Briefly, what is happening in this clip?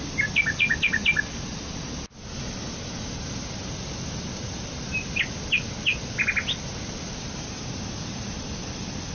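A forest stream cascading over rocks gives a steady rushing hiss.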